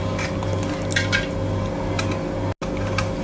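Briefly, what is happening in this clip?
Serrated kitchen knife cutting and scraping the skin off a raw green mango.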